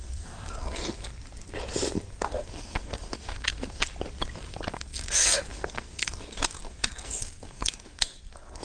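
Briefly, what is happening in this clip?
Close-miked eating: a person biting and chewing gobi paratha scooped with potato curry, with many short, irregular crunches and clicks of the mouth.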